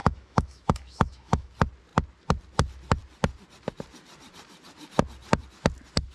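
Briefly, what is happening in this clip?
Batoning firewood.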